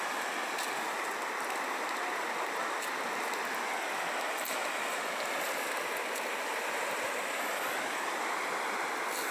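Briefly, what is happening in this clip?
Muddy floodwater from a burst earthen dam running steadily through a washed-out channel and a breach in a dirt road, an even rushing sound with a few faint clicks.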